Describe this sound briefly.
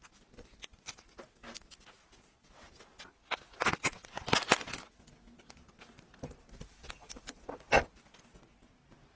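Small clicks and taps of a leather watch strap and a watch case being handled.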